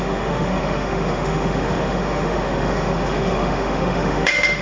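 Steady commercial-kitchen hum, with a metal utensil clinking twice against a steel tray about four seconds in, leaving a brief ring.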